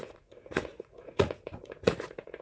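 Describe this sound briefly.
A plastic toy wand being swung and struck against things.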